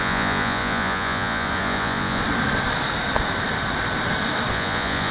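Steady buzzing hum of a WLtoys V262 quadcopter's four motors and propellers as it flies slowly overhead at height, with a single small tick about halfway through.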